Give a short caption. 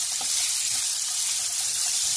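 Chopped onions sizzling steadily in hot oil and butter in a non-stick pan, stirred with a spatula, as they are sautéed until light pink.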